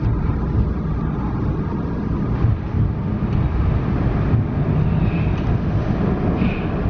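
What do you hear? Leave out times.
Vienna U-Bahn U1 subway train running, heard from inside the passenger car.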